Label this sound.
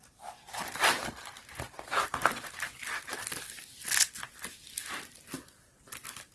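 plastic film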